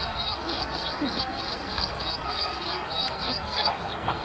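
A bird chirping over and over, high and quick at about five chirps a second, over faint outdoor background, with a few faint knocks near the end.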